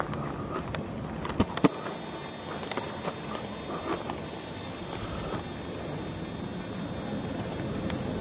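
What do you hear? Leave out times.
Footsteps and camera handling.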